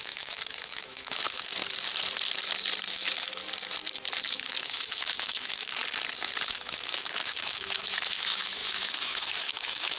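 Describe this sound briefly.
A paper sticker sheet and its backing paper crinkling and rustling as it is handled and peeled close to the microphone, full of small crackles.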